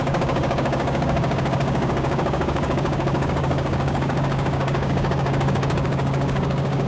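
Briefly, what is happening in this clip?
Helicopter heard from inside the cabin: a steady rapid beat of the rotor blades over a constant low engine hum.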